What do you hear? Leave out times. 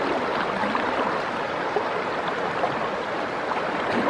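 Fast, muddy river water rushing steadily over rapids, with a continuous churning splash.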